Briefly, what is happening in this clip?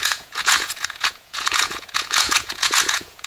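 Plastic 2x2 speed cube turned rapidly by hand.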